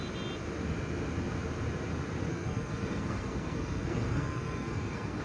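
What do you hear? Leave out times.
Steady engine and road noise heard from inside a moving car.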